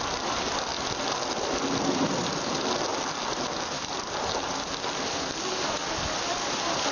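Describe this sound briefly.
Heavy rain falling steadily in a severe thunderstorm.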